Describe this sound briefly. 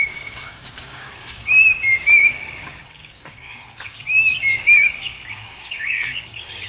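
A machete blade striking a wooden stake: a few single sharp chops.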